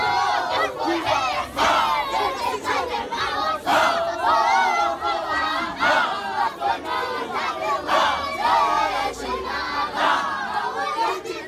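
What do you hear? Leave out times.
A group of men's voices chanting together in a rhythmic Sufi dhikr, loud and forceful.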